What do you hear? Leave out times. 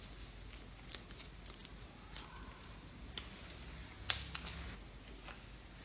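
Fluffy slime being stretched and folded by hand, with faint sticky crackles and small pops.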